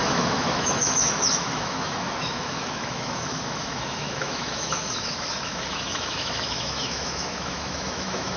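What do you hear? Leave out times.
Scattered short, high chirps of small birds over a steady outdoor background hum.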